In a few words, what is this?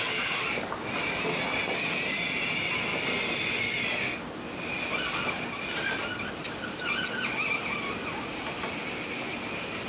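electric motor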